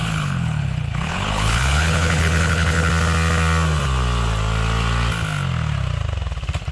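Off-road motorcycle engine revving hard while the rear wheel slips for traction, the revs rising and falling several times and holding high in the middle. In the last second or so it drops to a slow, pulsing low-rev chug.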